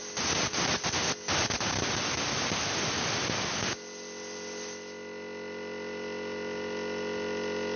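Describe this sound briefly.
Handheld plasma cutter cutting through a steel circular saw blade.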